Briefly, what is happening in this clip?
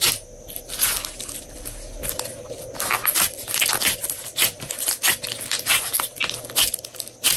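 Glossy slime being squished, pressed and stretched by hand, giving many short, sticky clicks and crackling pops at an irregular pace.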